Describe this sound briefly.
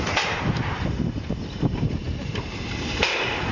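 Kč4 narrow-gauge (750 mm) steam locomotive moving slowly on the track, its wheels and running gear clanking continuously.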